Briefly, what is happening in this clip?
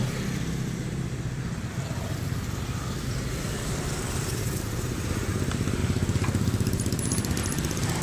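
Road traffic.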